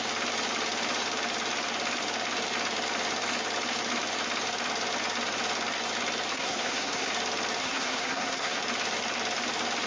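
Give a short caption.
Cine film projector running: a steady, rapid mechanical clatter from the film transport, with a low motor hum underneath.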